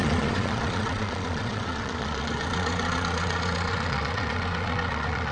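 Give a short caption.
Diesel locomotive hauling a freight train of tank wagons, its engine working hard under load with a steady deep throb.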